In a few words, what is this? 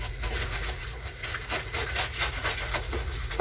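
shaving brush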